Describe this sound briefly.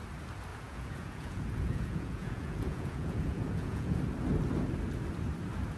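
Steady rain falling through a thunderstorm.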